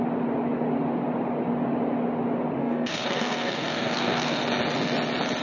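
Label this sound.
welder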